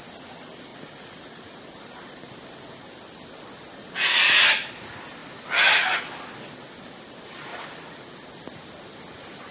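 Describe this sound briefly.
A steady, high-pitched hiss, with several short, soft rustling sounds scattered through it.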